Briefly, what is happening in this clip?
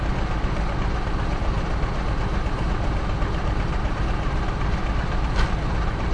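A heavy diesel engine running steadily at idle, with an even, unchanging level throughout.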